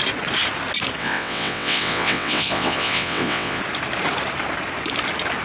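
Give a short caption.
Water lapping and splashing against the side of a small aluminium boat, with scattered sharp knocks and clicks from a man leaning over the gunwale and hauling fishing line in by hand.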